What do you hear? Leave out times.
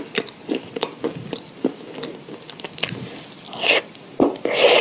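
A person biting and chewing crunchy, dry blocks of edible clay close to a clip-on microphone.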